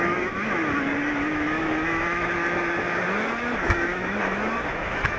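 Jawa 50 two-stroke race motorcycle running hard under the rider, its engine note dipping about half a second in, then rising and falling again with the throttle. A sharp knock sounds about three and a half seconds in, with a couple of lighter knocks after it.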